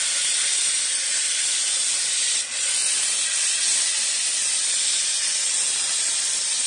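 Handheld steam cleaner jetting steam over a hookah's ash tray to clean it: a loud, steady hiss with a brief break about two seconds in.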